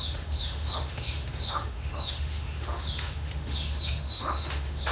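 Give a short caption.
Chickens peeping nearby.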